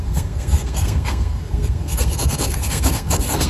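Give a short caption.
Fountain pen nib scratching faintly across thin Tomoe River paper while words are handwritten, in a string of short irregular strokes.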